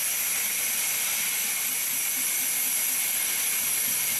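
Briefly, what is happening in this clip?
Large vertical band saw running and ripping through a timber slab: a steady hiss with a high-pitched whine from the blade.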